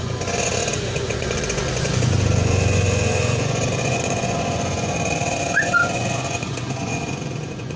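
A passing motor vehicle's engine, a low rumble that swells about one and a half to three and a half seconds in and then fades, over a steady background hum. Two short, sharp high chirps come about five and a half seconds in.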